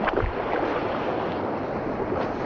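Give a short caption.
Wind buffeting and surf noise on a camera worn on a dog's head.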